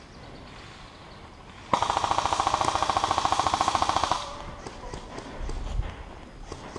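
Airsoft electric rifle firing one full-auto burst of about two and a half seconds, starting about one and a half seconds in: a rapid, even clatter of shots that stops abruptly.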